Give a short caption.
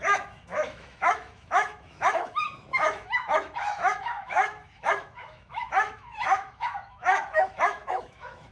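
Dogs barking.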